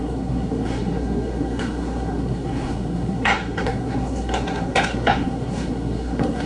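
A few sharp clinks and taps of kitchenware around a stovetop skillet, the loudest about three and a half seconds in, over a steady low background hum.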